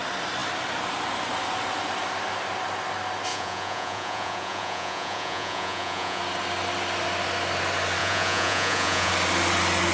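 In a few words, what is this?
truck engine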